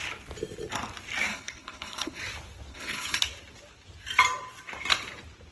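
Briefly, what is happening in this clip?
Irregular light clinks and knocks of tools and equipment being handled and set down.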